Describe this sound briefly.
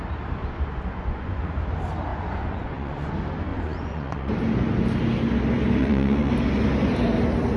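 Street traffic noise.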